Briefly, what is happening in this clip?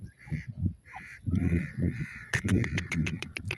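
Francolins calling.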